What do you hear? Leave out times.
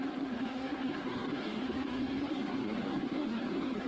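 A DB Regio Class 425 electric multiple unit running past.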